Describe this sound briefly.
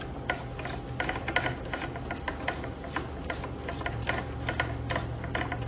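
Ratcheting torque wrench clicking in a quick, uneven run of light ticks as it turns the rear brake caliper's retaining pin home, tightening it toward 7.4 lb-ft (10 N·m).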